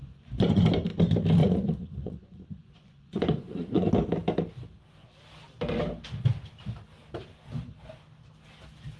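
Peeled raw potato chunks tumbling out of a plastic bowl and knocking into a stainless steel saucepan, in three bursts of clatter, the last about two-thirds of the way in, followed by quieter handling.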